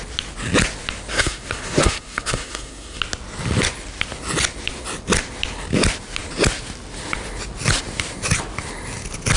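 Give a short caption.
Carving knife slicing short shavings off the back of a green alder spoon bowl.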